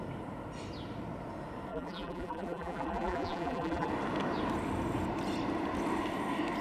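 Jet noise from an Airbus A350-941's Rolls-Royce Trent XWB engines as the airliner passes low overhead on approach. It is a steady roar that grows louder about three seconds in.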